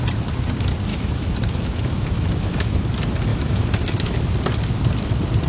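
Wood fire crackling in a fireplace: irregular sharp crackles and pops over a steady low rumble of burning.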